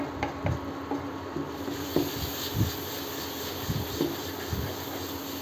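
Wooden spatula scraping and knocking irregularly against a non-stick frying pan as chopped tomatoes and onion masala are stirred, over a steady hiss of the frying and a faint steady hum.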